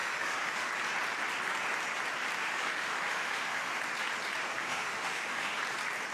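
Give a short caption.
Audience applauding.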